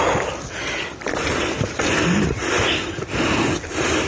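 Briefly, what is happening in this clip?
Heavy, rhythmic breathing of a hiker climbing a steep trail, close to the microphone, with footsteps and leaves brushing past and a few sharp snaps.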